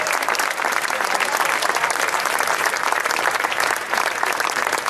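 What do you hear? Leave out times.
A large crowd applauding: dense, steady clapping from many hands.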